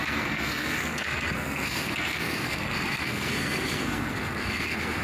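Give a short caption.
Steady outdoor background noise.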